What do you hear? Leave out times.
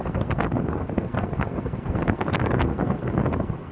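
Heavy wind buffeting a phone's microphone in the open bed of a moving pickup truck, mixed with the truck's road noise.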